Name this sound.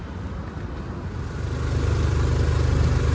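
tricycle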